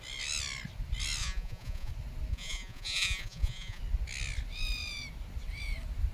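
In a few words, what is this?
bird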